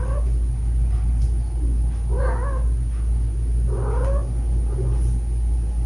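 Female cat in heat calling: three short, pitched cries about half a second long and a couple of seconds apart, the heat cries of a queen that the owners believe is in heat even though she was spayed two years ago.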